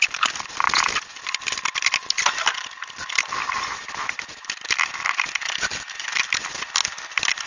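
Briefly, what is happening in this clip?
White plastic conduit pipes being handled and pushed into a four-way plastic conduit junction box on a wooden worktop: irregular plastic scraping, rubbing and clicking.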